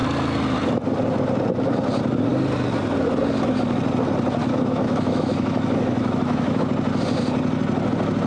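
KTM 1190 Adventure R's V-twin engine pulling the bike up a rocky dirt hill climb, its note wavering in pitch early on and then holding steady.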